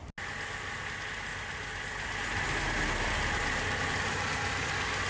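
Car engine idling steadily with its new radiator fitted and coolant refilled, running to test for overheating and leaks. It grows a little louder about two and a half seconds in.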